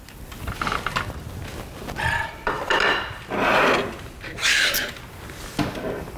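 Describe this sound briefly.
Tableware being handled on a wooden dining table: plates and cutlery knocking, with rustling in between.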